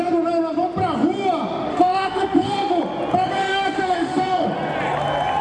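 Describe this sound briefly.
A man giving a speech into a handheld microphone, his voice amplified over a public-address loudspeaker, talking continuously.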